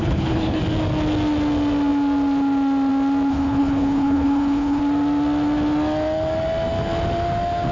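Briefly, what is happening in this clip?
Onboard sound of a Kawasaki ZX-6R 636's inline-four engine at speed on track, over a steady rush of wind noise.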